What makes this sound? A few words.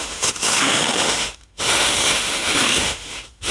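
tissue paper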